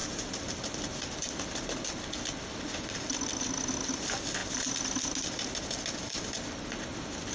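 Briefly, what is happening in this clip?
Rabbit chewing and tearing a sheet of glossy paper.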